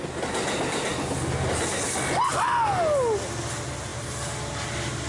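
Amtrak Pacific Surfliner passenger train running past, with a steady rail noise and clatter and a low steady engine hum. Near the middle a short call rises and then falls in pitch across it.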